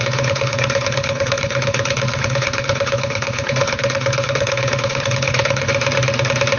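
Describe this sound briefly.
Wilesco D145 model steam engine running steadily, its flywheel driving belts to the workshop models, with a fast, even mechanical beat.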